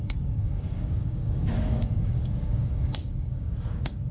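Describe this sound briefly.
Hammer blows on red-hot steel on a small anvil as a blacksmith's tong blank is forged.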